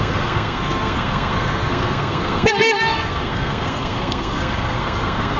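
Steady running noise of cars idling in traffic, with one short car-horn toot about halfway through.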